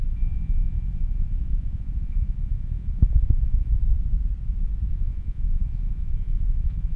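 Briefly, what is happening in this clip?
A steady low rumble.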